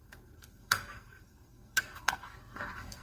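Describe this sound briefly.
A metal whisk stirring lemon custard in a glass bowl, with quick scraping strokes and sharp clinks against the glass.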